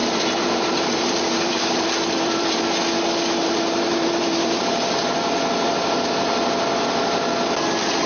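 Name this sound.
brush mulcher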